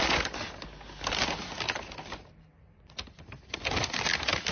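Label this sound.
paper rustling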